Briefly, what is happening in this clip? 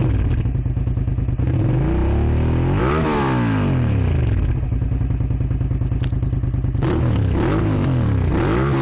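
Two Suzuki SV650 V-twin motorcycle engines, one with a stock exhaust and one with a modified one, run in turn.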